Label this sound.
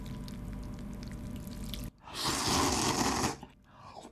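slurping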